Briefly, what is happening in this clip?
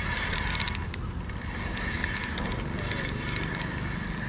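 Spinning reel being cranked to reel in a hooked crappie: a steady whir from the reel with many light clicks and ticks.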